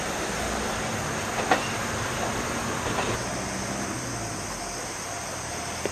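A JR Kyushu KiHa 47 diesel railcar runs along the line with a steady low engine drone and track noise, fading out about halfway through. There is a sharp click about one and a half seconds in.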